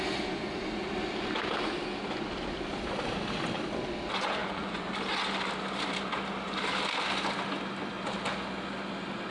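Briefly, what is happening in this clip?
John Deere 160G excavator running steadily under load as it tears into a cinder-block building.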